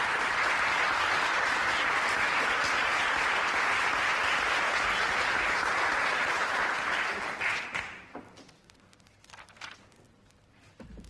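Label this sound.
applause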